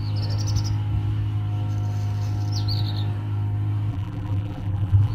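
A small songbird singing a short rising phrase three times, a couple of seconds apart, over a steady low hum.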